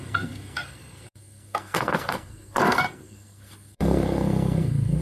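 Metal tools and parts clinking and knocking in handwork: a few light clinks, then several sharp metallic strikes, the loudest near the middle. About four seconds in, a steady low machine hum starts abruptly.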